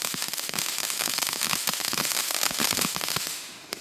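Ground firework fountain spraying sparks with dense, rapid crackling, many small pops close together. The crackling dies away about three and a half seconds in.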